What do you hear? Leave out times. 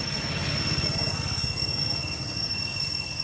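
Insects droning steadily at a high pitch, over a low rumble.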